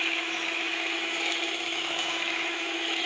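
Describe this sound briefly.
Electric hand mixer running steadily, its twin wire beaters whisking oil and eggs in a bowl to make them fluffy.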